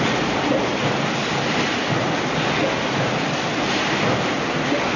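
Steady, loud machinery din of an 18-litre square can body line running, with sheet-metal can bodies travelling on the conveyor.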